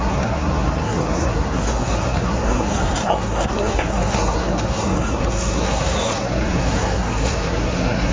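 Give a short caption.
A steady, loud rumbling noise with muffled, indistinct voices in it.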